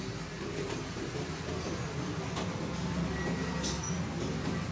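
A running engine's steady low rumble, slowly growing a little louder.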